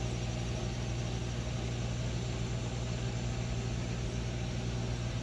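Truck diesel engine idling steadily, an even low hum.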